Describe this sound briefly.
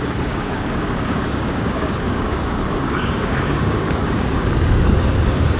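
Steady outdoor street noise: a low rumble of traffic and wind, with faint voices in the background.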